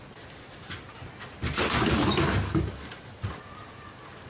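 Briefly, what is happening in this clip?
Cats scrambling through a maze of cardboard boxes.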